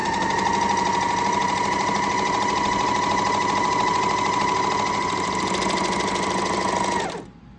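Janome 8002D overlock machine (serger) running at a steady speed with a fast stitching rhythm and a steady whine, sewing a gathered edge. It stops abruptly about seven seconds in.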